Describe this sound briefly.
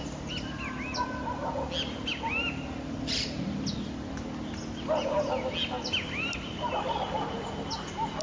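Several birds calling: quick, arching chirps repeat all through.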